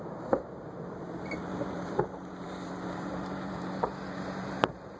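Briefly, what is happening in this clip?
Aerial fireworks shells bursting: about eight sharp bangs at uneven intervals.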